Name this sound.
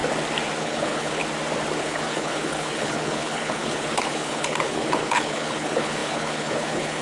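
room tone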